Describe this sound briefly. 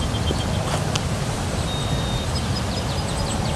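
Open-field ambience under a storm sky: a steady low rumble.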